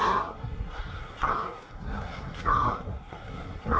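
A man gasping and groaning in pain, four short breathy cries about a second apart, just after a hard mountain-bike crash. Wind rumbles on the microphone throughout.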